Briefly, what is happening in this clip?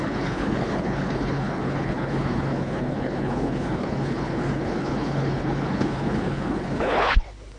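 Motor launch's engine running at speed: a steady low drone with the rush of water from its bow wave and wake.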